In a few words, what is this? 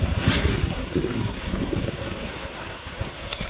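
car engine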